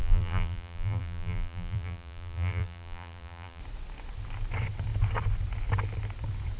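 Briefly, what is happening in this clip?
Low rumble of wind and handling noise on the microphone as a fabric bucket is carried over sand, with scattered light scratches and taps throughout.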